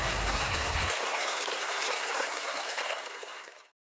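A small waterfall trickling and splashing, a steady hiss that fades away near the end.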